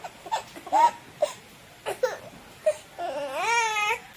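Infant making short squeals and vocal sounds, then a longer wavering cry about three seconds in.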